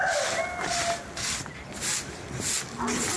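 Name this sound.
rooster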